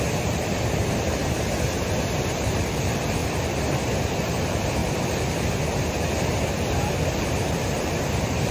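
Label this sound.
rushing water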